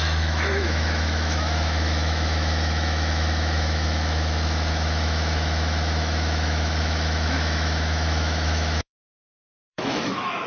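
Engine idling steadily with a deep, even hum, which cuts off suddenly near the end.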